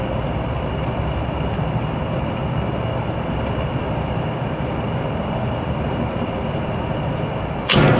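Steady low background rumble with a faint steady high tone. About seven and a half seconds in, a single sharp, loud knock that dies away within half a second.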